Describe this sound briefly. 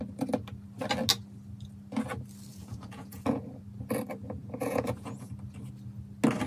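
Large fabric shears snipping through felt.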